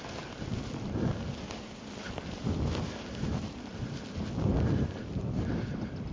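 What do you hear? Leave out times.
Wind gusting across the microphone, a low rumble that swells and fades several times.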